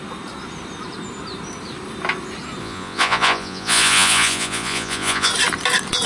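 Chicken pieces frying in hot oil in a wok on a portable gas stove. A few knocks come near the middle, then a loud sizzle starts suddenly about three and a half seconds in, with a spatula clacking and scraping against the wok as the chicken is stirred.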